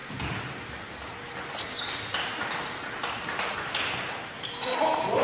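Table tennis rally: the ball clicking off the rackets and the table in a quick run of light hits, with players' shoes squeaking on the hall floor.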